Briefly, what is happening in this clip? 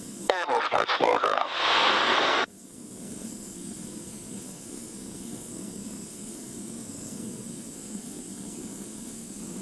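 Steady drone of the Cirrus SR22's cabin noise, from engine and airflow, heard through the headset feed.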